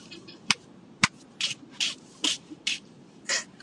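A woman's near-silent, breathy laughter: a run of short wheezy exhales about two a second, with two sharp clicks in the first second and a half.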